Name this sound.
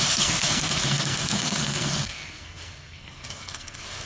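caramel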